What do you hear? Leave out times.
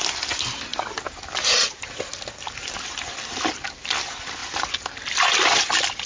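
Bare hands squelching and sloshing through wet mud and muddy water in irregular splashes.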